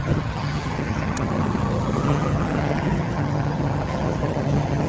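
Wind buffeting the microphone over a steady rumble of road traffic, growing a little louder toward the end.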